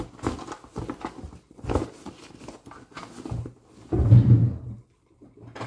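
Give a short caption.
Rustling and knocking as things are handled and packed into a fabric backpack, with several louder thumps.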